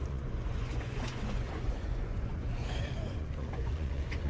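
Steady low drone of a motorboat running close offshore, with waves lapping against the rocks.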